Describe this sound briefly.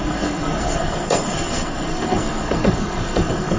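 Chicken rice porridge cooking in a clay pot on a gas burner: a faint steady hiss with soft scattered pops.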